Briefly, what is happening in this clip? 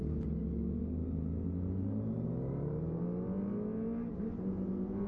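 Kawasaki ZX-25R's 250 cc inline-four engine running under the rider, its pitch rising and falling again and again as the throttle is opened and closed through town riding.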